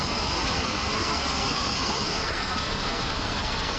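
Steady engine and machinery noise with no distinct strokes, joined about two and a half seconds in by a faint steady high whine.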